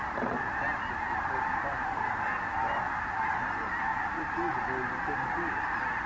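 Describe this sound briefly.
A huge flock of snow geese flying in and landing, calling all at once. Their massed honking is steady and unbroken throughout.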